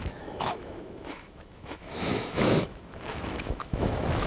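Crunchy onion-ring snack chips (Funyuns) being bitten and chewed, a few scattered crunches with the loudest cluster about halfway through.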